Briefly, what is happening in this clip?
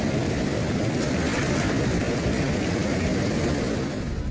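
Steady rush of turbulent river water pouring out below a sluice gate, a dense noise with no pitch.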